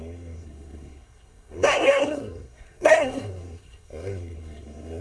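A dog growling at a snake it is confronting: a long low growl, two sharp barks about a second apart in the middle, then another long growl.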